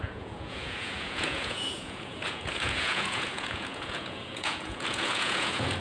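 Plastic courier mailer bag crinkling and rustling as it is cut and torn open by hand, with a sharp click about two-thirds of the way through and a dull thump near the end.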